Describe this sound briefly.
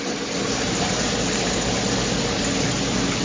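Steady running-water and pump noise of an aquarium system, with a faint low hum under an even wash of water.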